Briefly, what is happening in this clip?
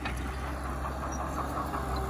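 Heavy diesel engine of earthmoving machinery running steadily under load.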